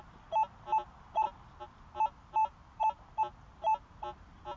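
Minelab CTX 3030 metal detector sounding short target tones, about two or three a second, as the coil is swung back and forth over a target; the last few beeps are fainter.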